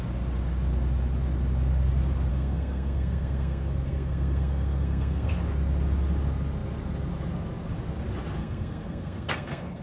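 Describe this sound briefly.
City bus running: a low engine rumble swells as it gathers speed.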